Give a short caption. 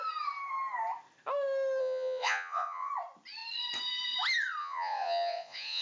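Small long-haired dog howling: a long series of drawn-out howls, most sliding down in pitch, with short breaks between them.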